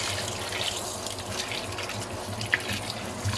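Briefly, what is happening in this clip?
Tap water running over a clarinet's body joint and splashing into a stainless steel sink as the joint is rinsed, with a few light clicks.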